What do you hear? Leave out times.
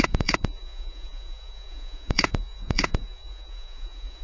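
Computer mouse clicking at irregular intervals, about eighteen sharp clicks, several of them quick double-clicks. A faint steady high-pitched whine runs underneath.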